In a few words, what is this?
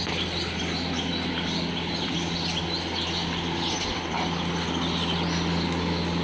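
ambient hum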